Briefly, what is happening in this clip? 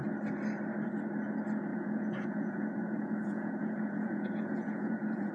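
Steady low hum with a hiss over it, unchanging throughout: room tone, with a few faint soft rustles as gloved hands move.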